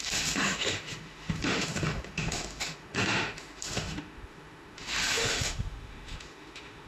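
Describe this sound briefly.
Parts of a Preethi Zodiac mixer grinder's master chef food-processor jar being handled and taken out: irregular clicks and knocks of plastic and metal pieces.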